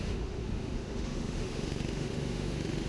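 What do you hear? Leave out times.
200cc rental go-kart engine running hard on track, its note rising and falling again and again as the throttle is opened on the straights and eased into the corners.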